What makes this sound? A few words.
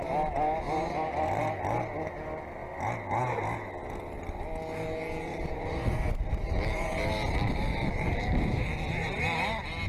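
RC car engine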